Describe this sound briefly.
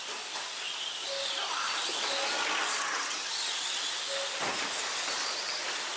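Radio-controlled 2WD short-course trucks racing on a dirt track: a constant high-pitched whine and hiss from their drivetrains and tyres on the dirt, rising and falling as they pass. Short beeps sound now and then.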